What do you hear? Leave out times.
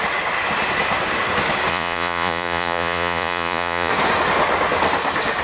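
Train horns from twin WDM 3D diesel locomotives blowing repeatedly: several multi-tone blasts.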